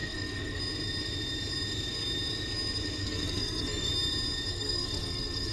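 Freight train rolling slowly around a tight curve: a steady low rumble of the cars and diesel locomotive, with steady high-pitched squeal from the wheels on the curve.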